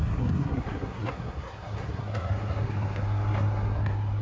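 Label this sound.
truck engine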